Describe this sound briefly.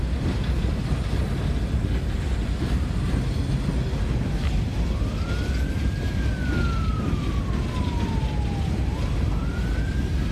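Slow CSX freight train's cars rolling past with a steady low rumble.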